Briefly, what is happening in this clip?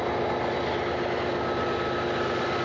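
Diesel freight train running, a loud steady engine drone with several held tones over a rushing rail noise.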